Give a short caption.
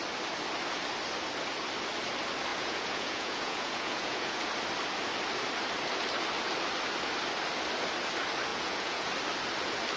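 Heavy rain falling steadily onto river water and moored boats: a continuous, even hiss of rain.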